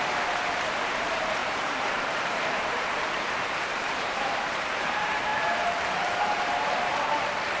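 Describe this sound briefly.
Audience applauding steadily, with a few short cries from the crowd standing out above the clapping.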